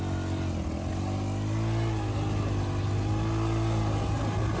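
Motorcycle engine revving hard and held under load while the bike is bogged down in deep wet mud, its rear wheel trying to drive it out. The pitch climbs about one and a half seconds in and holds there, wavering near the end.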